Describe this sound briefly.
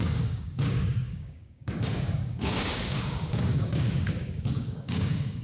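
Basketball being dribbled on a gym floor during play.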